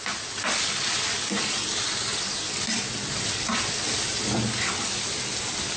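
Chicken cubes frying in oil in a non-stick pan, sizzling steadily, while a spatula stirs ground spices through them. The spatula scrapes and knocks against the pan about once a second.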